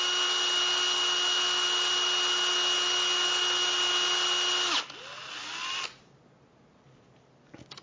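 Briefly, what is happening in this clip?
Cordless drill spinning a cotton swab loaded with metal polish in a carburetor's brass needle seat. Two runs.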